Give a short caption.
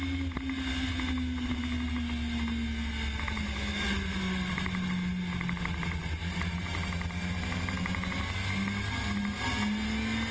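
Sport motorcycle engine running hard on a race track, heard from a camera mounted on the bike, with heavy wind and vibration rumble underneath. The engine pitch sags.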